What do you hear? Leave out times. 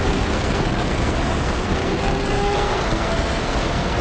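Porsche GT3 RS's flat-six engine under hard running on track, heard from inside the cabin. Its note climbs gradually and breaks at gear changes, over heavy wind and tyre noise.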